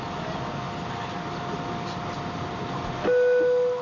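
Steady cabin rumble of an Airbus A320 taxiing on its IAE V2500 engines. About three seconds in, a click and then a loud single tone that holds for under a second and fades.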